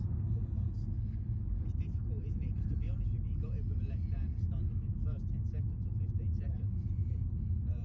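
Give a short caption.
Steady low rumble of road and engine noise inside a moving taxi's cabin.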